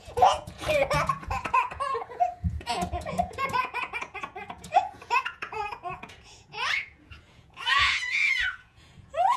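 A baby laughing over and over in short bursts, with louder laughs about seven and a half seconds in and again at the end.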